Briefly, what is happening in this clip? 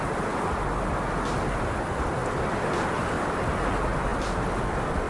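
Snowstorm wind blowing hard across the microphone: a loud, steady rush with a low rumble.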